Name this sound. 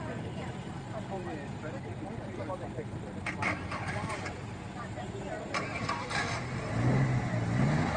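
car engine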